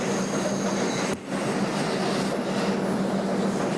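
Ride noise inside a 2001 Bombardier R142 subway car running between stations: a steady rumble of wheels on rail with a constant low hum, dipping briefly about one and a half seconds in.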